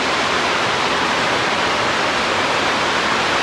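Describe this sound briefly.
Heavy rain pouring onto a roof and running off its edges.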